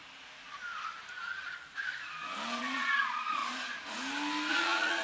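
BMW E36 3 Series rally car accelerating hard through a corner, engine revs climbing from about two seconds in, a brief lift near four seconds, then climbing again, with its tyres squealing.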